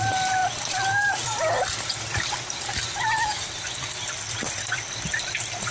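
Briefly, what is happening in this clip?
Chickens clucking faintly.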